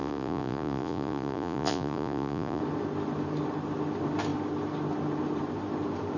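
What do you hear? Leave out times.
Beko WMN 6510 N front-loading washing machine running a 90 °C cotton programme.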